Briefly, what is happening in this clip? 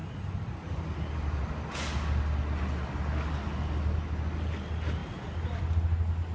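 Ambulance diesel engine idling with a steady low rumble.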